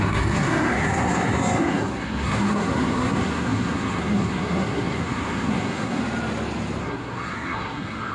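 Mobile crane's engine running under load as it carries a slung machine, louder for a second or two early on, then steady and easing off near the end.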